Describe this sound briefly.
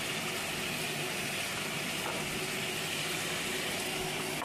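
Potato, onion and tomato pieces sizzling steadily in hot oil in a frying pan.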